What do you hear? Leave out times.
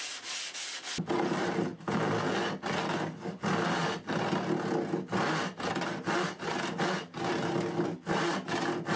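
A handsaw cutting a pine board in rapid, even back-and-forth strokes.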